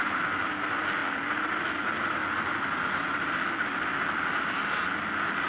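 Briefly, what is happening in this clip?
Many motocross bike engines running and revving together as a pack of riders goes through a dirt corner, a loud continuous sound with pitch rising and falling as the bikes throttle on and off.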